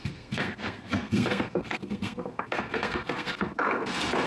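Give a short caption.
Knife cutting sweet potato into cubes on a cutting board: a run of irregular knocks and taps, with the clatter of the board being set down.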